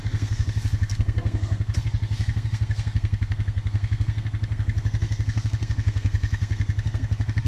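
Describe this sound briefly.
ATV engine idling close by, a loud, even, rapid putter.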